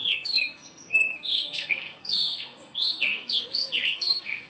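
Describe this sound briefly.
Blue rock thrush singing.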